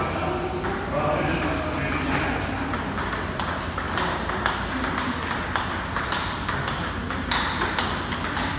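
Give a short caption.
Table tennis rally: a ball clicking sharply off the paddles and bouncing on the table, again and again.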